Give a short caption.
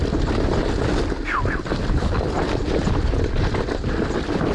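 Wind buffeting the microphone while a mountain bike rolls fast downhill over rocky dirt singletrack. Many short clicks and knocks run through it from the tyres hitting stones and the bike rattling.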